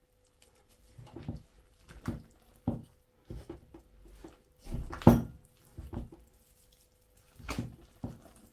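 Hands squeezing and rubbing flour, butter and yogurt together into a crumbly dough in a bowl: irregular soft squishing and patting, with one louder thump about five seconds in.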